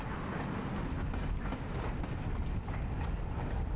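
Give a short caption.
Rake of passenger coaches behind a steam locomotive rolling past, a steady rumble with wheels clicking over the rail joints.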